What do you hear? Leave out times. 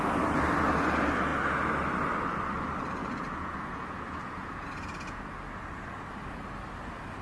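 Steady outdoor traffic noise.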